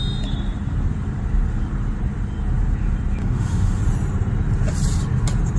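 Steady low background rumble with no distinct events in it.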